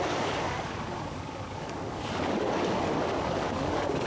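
Small waves washing onto a sandy beach, a louder wash swelling up a little over two seconds in.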